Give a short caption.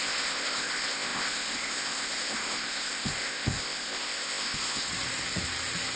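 Curry sauce of coconut milk sizzling and bubbling hard in a frying pan with pieces of snow crab, as the liquid boils down and thickens. The sizzle is steady, with a few scattered small pops.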